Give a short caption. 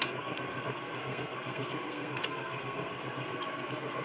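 Small clicks and taps of a phone circuit board being handled and seated in a spring-loaded board holder.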